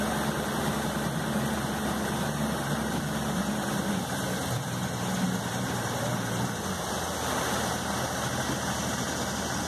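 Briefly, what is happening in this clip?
A boat's outboard motor running steadily at low, idle-like speed, a continuous low drone.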